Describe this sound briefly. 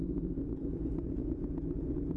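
Motorcycle engine running steadily while riding, the sound holding even throughout with no change in speed.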